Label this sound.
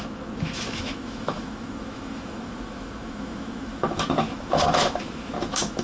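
camera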